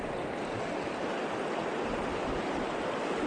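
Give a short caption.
River current running steadily over a fast shallow stretch.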